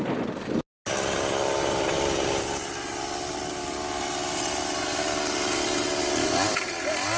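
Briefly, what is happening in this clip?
Gas chainsaw running up in a tree.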